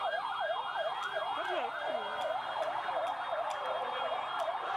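Vehicle siren sounding a fast up-and-down yelp, about three or four sweeps a second, growing less regular after about two seconds, with voices underneath.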